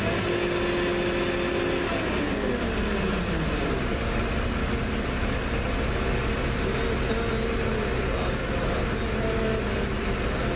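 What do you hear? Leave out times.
Mobile crane's diesel engine running under load.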